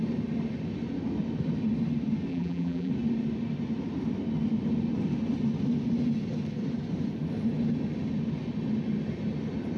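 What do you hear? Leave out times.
Indian Railways LHB passenger coaches rolling past on the adjacent track: a steady, unbroken rumble of wheels on rail.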